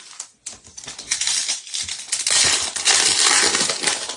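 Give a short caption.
A few faint clicks of cards being handled.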